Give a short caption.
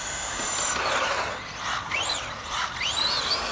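Tamiya TT02T Sand Shaker RC truck's electric motor and gears whining, the pitch sweeping up and down again and again as it speeds up and slows, over a rush of tyres on asphalt.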